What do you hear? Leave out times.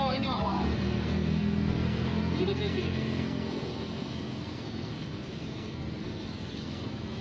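Steady street traffic with motorcycle and car engines running by, a continuous low rumble that swells and fades, with voices in the background.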